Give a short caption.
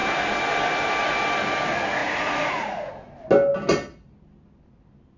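Handheld hair dryer drying a wet watercolour painting.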